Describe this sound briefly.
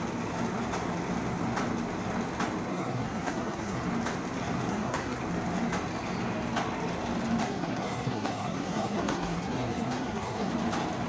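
Paper bag making machine running steadily, a continuous mechanical clatter with a regular, evenly spaced clicking beat as the kraft paper web feeds through.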